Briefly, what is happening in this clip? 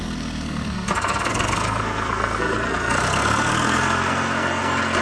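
Diesel tractor engine sound idling and revving, in segments that change abruptly as if cut together.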